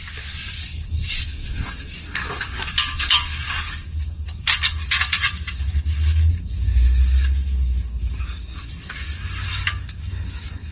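Scattered metallic clinks and scrapes of a replacement starter's top mounting bolt and hand tools being worked into place, with a few sharper clicks around the middle.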